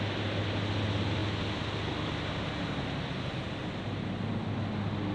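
Outboard motor of a small fishing boat running across the lake: a steady low hum under an even rushing noise, with faint higher tones of the motor joining about one and a half seconds in.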